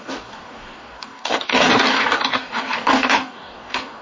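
Clear plastic clamshell blister pack being pried open, its stiff plastic crackling and snapping for about two seconds after a quiet start, with one more click near the end.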